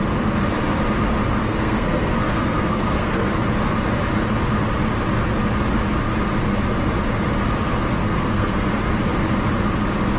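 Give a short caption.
Steady cabin noise of a Boeing 777-300ER taxiing with its GE90-115B turbofans at idle, heard from inside the cabin: an even rumble with a constant low hum and a steady mid-pitched tone.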